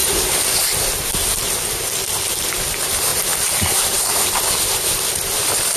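Soft, irregular scraping and rustling from butchering a deer carcass by hand: a hunting knife working through meat and hide, with the crackle of a nylon jacket and snow, in scattered short clicks.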